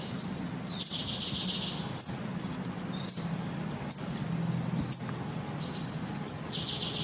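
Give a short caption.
Small birds chirping in short, sharp high calls over a steady low hum.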